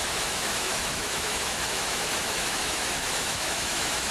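Water pouring steadily down the walls of a 9/11 Memorial reflecting pool: an even, unbroken rushing wash.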